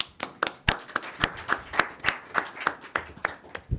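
Audience applauding, with distinct, evenly paced claps at about four a second.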